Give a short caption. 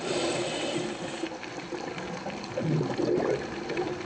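Scuba diver breathing through a regulator underwater.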